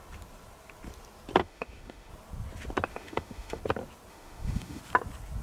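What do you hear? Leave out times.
Flat stones clacking and scraping as they are handled and set in place.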